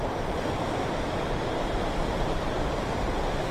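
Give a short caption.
Chopped onions frying in a pan on a camping stove.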